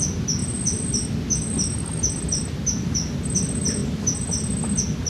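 Insects chirping: short, high, falling chirps in pairs, about three pairs every two seconds, alongside a higher, thin trill that comes in half-second stretches, over a low, steady rumble.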